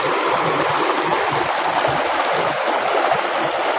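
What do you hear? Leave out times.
Shallow mountain stream rushing steadily over a gravel bed, with a few short, sharp knocks of a shovel against stones in the water.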